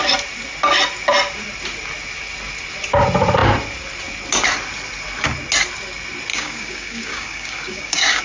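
Metal spoon scraping chopped ox kidney off a wooden chopping board into a frying pan, then stirring the pan: a series of short clinks and scrapes, with a heavier knock about three and a half seconds in.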